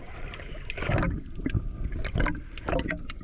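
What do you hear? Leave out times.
Sea water sloshing and splashing against a camera riding at the water's surface, in irregular bursts.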